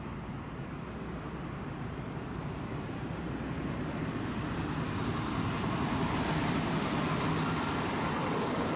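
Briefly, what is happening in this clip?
A DB class 218 diesel-hydraulic locomotive approaches while shunting.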